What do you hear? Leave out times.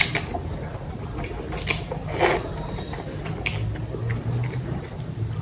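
A person slurping wet noodles from a bowl of noodle soup.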